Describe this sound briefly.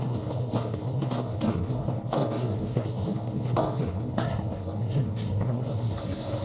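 Long metal ladle scraping and knocking against a carbon-steel wok over a steady low hum, with a string of sharp clanks.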